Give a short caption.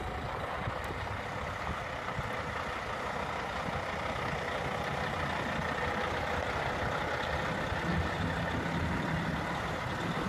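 Caterpillar C15 inline-six diesel of a 2007 Kenworth T600 tractor idling steadily.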